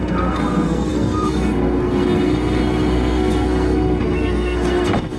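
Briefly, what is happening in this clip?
Case skid steer's diesel engine running steadily, heard inside the cab.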